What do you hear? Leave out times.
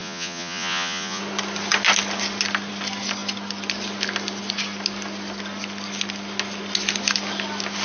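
Scattered clicks, taps and rustles as multimeter test leads and clip probes are handled and fastened inside a metal tube-radio chassis, over a steady low hum.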